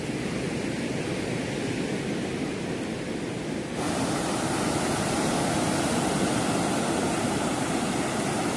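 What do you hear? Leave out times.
Steady rushing noise of sea surf and wind.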